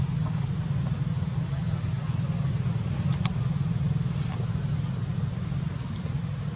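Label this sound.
insects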